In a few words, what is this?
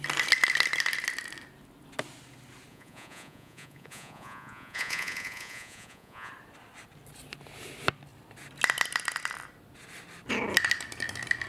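bowling pins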